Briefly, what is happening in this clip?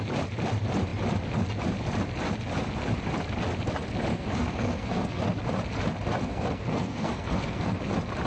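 Stone jaw crusher running and crushing rock: a loud, steady mechanical clatter with a rapid, even beat of knocks as stones are broken between the jaw plates.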